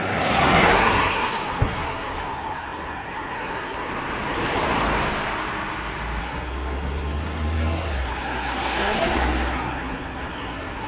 Husener Str., Paderborn, Germany - Busy Street
Binaural recording 40min